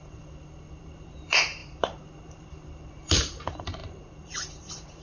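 Plastic flip-top cap of a hand lotion bottle snapping open and shut: two sharp clicks, with a fainter one between them, followed by a light rustle of tissue paper near the end.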